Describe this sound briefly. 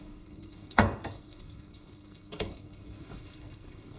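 Omelette sizzling in a frying pan, with a series of sharp clinks and knocks from the metal pan lid and pan.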